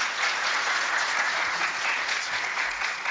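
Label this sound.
applause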